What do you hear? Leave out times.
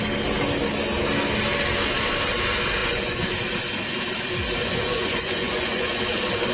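Vacuum cleaner running, its hose sucking up dust and dirt inside an air duct: a steady rushing hiss.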